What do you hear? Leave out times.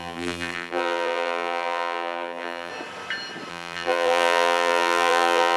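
Air horn of a CSX GE ET44AH locomotive blowing for a grade crossing as the freight train approaches.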